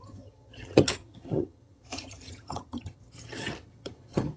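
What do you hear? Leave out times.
Sake poured from a paper carton into a stainless steel bowl of sculpin roe, splashing and dripping as the roe is rinsed in it, with a few sharp knocks of the carton and bowl.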